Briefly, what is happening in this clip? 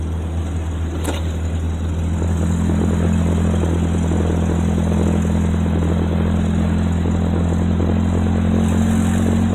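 The 22RE four-cylinder engine of a 1991 Toyota pickup running as the truck drives.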